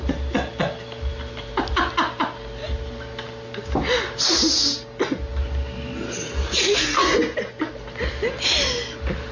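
Short breathy laughs and chuckles in scattered bursts, the loudest about halfway through, over a faint steady hum.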